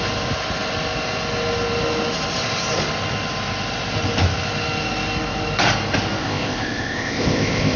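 Automated side-loader garbage truck's bin-lifting arm working over its running diesel engine, with a steady hydraulic whine and several sharp metal clunks as the wheelie bin is emptied and set back down; the loudest clunks come at the start and about five and a half seconds in. Near the end the engine note rises as the truck pulls away.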